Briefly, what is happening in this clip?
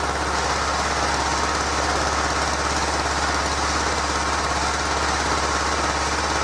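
The engine of a 1968 Stothert and Pitt W28 Mk1 vibrating roller running steadily on test, with the machine up on blocks.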